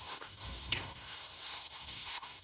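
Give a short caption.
Tender tamarind leaves sizzling in oil in a non-stick kadai while being stirred with a plastic spatula, with a few light scrapes and taps of the spatula on the pan.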